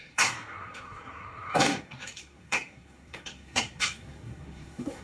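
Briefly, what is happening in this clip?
Steel pots and lids clattering as they are handled.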